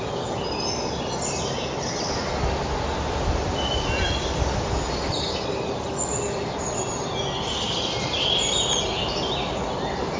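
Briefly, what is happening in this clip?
Small birds chirping and calling over a steady outdoor hiss.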